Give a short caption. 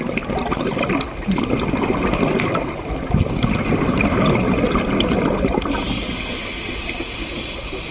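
Scuba diver breathing through a regulator underwater.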